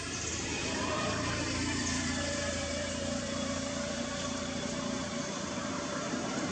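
A motor vehicle's engine running, growing louder about a second in and then holding steady.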